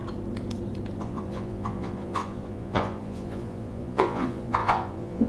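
Light plastic clicks and taps as baby bottle parts are lifted out of a steam steriliser and set down, a few sharper knocks in the second half.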